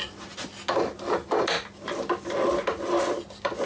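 Metal tools and parts being handled at a lathe: a few sharp knocks, the loudest about one and a half seconds in, with rubbing and scraping between them.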